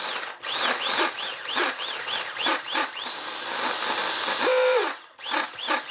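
Philips electric mini chopper pulsed in quick short bursts while chopping garlic and ginger into paste, its motor whine rising and falling with each press. It then runs steadily for about a second and a half before being pulsed again.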